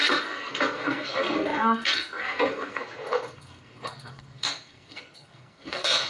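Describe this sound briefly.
A spoon stirring cut cluster beans into curry in an aluminium pressure cooker, with scattered clinks and scrapes of metal against the pot. Brief voice-like sounds come in now and then behind it.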